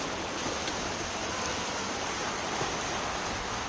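Whitewater of the Gallatin River rushing steadily, with a single short knock about two and a half seconds in.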